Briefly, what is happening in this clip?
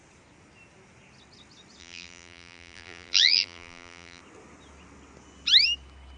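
Caged domestic canary calling.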